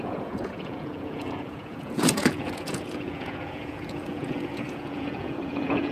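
A steady engine drone under the splash and lap of river water, with a short cluster of knocks about two seconds in.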